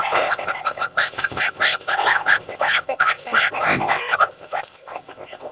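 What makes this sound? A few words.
chicken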